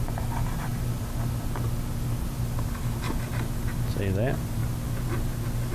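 Palette knife drawn lightly across wet oil paint on a canvas, cutting in a water line: a scatter of faint scrapes and ticks over a steady low hum.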